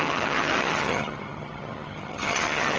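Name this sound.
sliding door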